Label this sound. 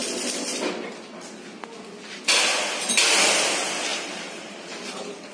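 lathe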